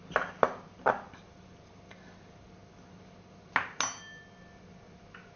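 Stainless steel bowls knocking and clinking on a table as they are set down and moved: three light knocks in the first second, then two sharper clinks about four seconds in, the second ringing briefly.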